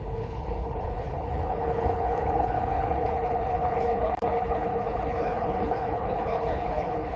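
Dubai Metro train running at steady speed, heard from inside the carriage: a continuous low rumble with a steady hum over it, and one brief click about halfway through.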